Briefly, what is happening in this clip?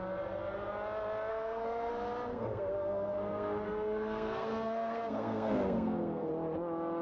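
Rally car engines at high revs, climbing in pitch through the gears and dropping sharply on lifts and shifts as the cars drive a stage, in several clips joined by abrupt cuts.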